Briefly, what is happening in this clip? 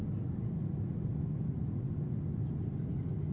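Steady cabin noise of a Boeing 787-10 airliner in cruise: an even low rumble of airflow and engines, with a few faint clicks.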